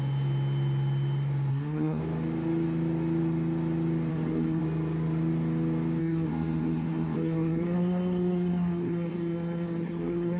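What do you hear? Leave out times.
Supercharged three-cylinder Rotax 1630 engine of a 2017 Sea-Doo RXT-X 300 with an aftermarket thru-hull exhaust, running hard on the throttle while tied up in water.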